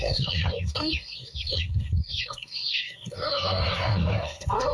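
Chickens calling: a busy run of short, high, falling cheeps, typical of chicks peeping. About three seconds in comes one longer, held call from an adult bird.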